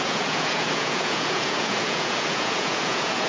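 Steady, even outdoor background hiss with no distinct sounds standing out.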